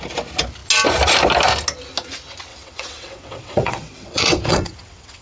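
A thin aluminium shielding cover is lifted off an instrument chassis and set down on a wooden workbench. About half a second in there is a metallic clatter with brief ringing, and a second knock comes later, with small handling clicks between.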